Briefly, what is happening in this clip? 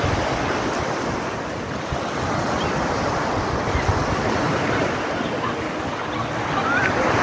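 Sea waves washing onto the shore, with wind buffeting the microphone.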